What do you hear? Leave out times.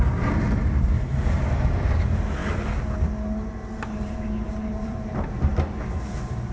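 Hitachi Zaxis 125W wheeled excavator's diesel engine and hydraulics working as the bucket is raised and swung.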